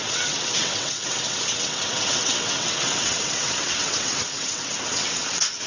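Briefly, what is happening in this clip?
Steady rain falling on open ground, an even hiss with individual drops ticking now and then.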